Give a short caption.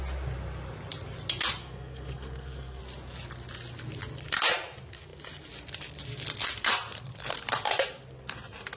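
Wrapping material handled, crumpled and torn by hand while stones are being packed.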